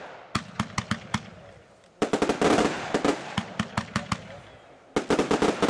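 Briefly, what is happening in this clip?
A Supernova fire-pot firework (fountain with shots) firing in repeated cycles.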